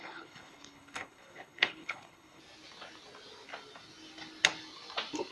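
Small metallic clicks and taps as the positive battery cable clamp is fitted back onto the battery post, with two sharper clicks about one and a half seconds in and about four and a half seconds in.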